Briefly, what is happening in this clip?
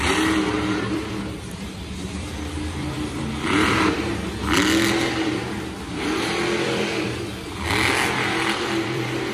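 Monster truck's supercharged V8 engine revving hard in repeated rising-and-falling bursts.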